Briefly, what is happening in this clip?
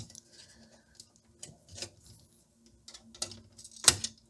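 Plastic front-panel clips of an amplifier being pried loose with a small screwdriver: scattered clicks, taps and scrapes of plastic against metal.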